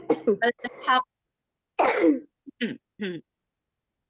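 A woman's voice making a few short halting vocal sounds, then clearing her throat about two seconds in, followed by a couple of brief voice fragments.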